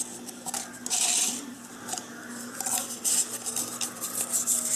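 Fingers rummaging through folded paper slips inside a small metal cup, a dry rustling and scraping with small clicks against the metal, loudest about a second in.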